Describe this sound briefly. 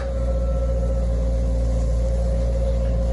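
Hitachi Zaxis 110 excavator's diesel engine running steadily under load, with a steady whine over the low hum. Scattered knocks and clanks come as the bucket digs and scrapes into the grassy bank, some in quick clusters.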